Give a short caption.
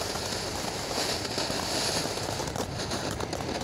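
Seven-inch consumer firework fountain burning, faint.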